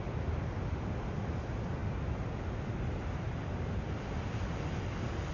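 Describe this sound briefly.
Heavy ocean surf and churning white water, a steady rushing noise, with wind on the microphone.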